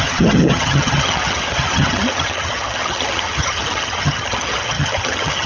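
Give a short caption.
Fast-flowing river rushing steadily, with a few dull low thumps scattered through it.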